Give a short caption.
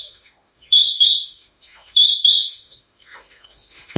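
A caged female quail calling over and over.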